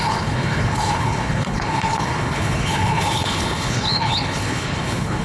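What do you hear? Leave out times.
Birds calling.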